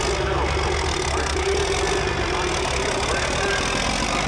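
John Deere 4455 tractor's six-cylinder turbo diesel running hard under load as it pulls a weight-transfer sled: a loud, steady engine drone.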